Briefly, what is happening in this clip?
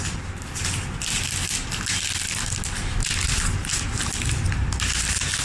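Sheets of white florist's wrapping paper being handled, folded and crinkled around a bouquet: irregular crackling and rustling, louder in some stretches and lighter in others.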